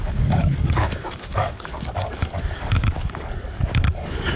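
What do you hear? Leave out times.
Footsteps of a person walking across grass and dirt: a steady run of footfalls over a fluctuating low rumble.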